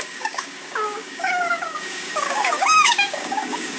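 A string of short animal calls, each rising and falling in pitch, loudest about three seconds in.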